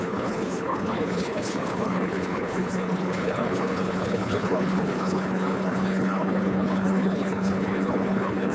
Airport City, Accra, Ghana - In a taxi
This was recorded using a Sony PCM M-10 while in traffic near the Accra Airport. I changed the mic sensitivity halfway through, so edited the audio a little post-recording to make it even. Towards the end you can hear a announcement from the Ministry of Health cautioning listeners about Ebola. First time aporee map poster.
27 August 2014